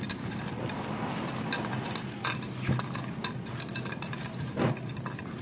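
A spatula stirring a bowl of chopped dried fruit and nuts wet with brandy and essences: a soft rustle with irregular light clicks.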